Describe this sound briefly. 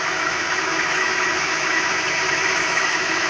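Norfolk & Western Class J 611 4-8-4 steam locomotive working up the grade, a steady hiss of steam and exhaust.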